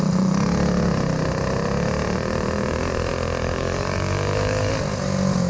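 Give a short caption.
Racing kart's engine heard onboard from the driver's seat at race pace.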